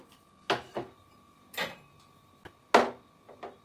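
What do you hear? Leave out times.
Light clicks and knocks of tableware: utensils tapping and setting down small ceramic bowls as sliced okra is plated, about ten taps at uneven intervals.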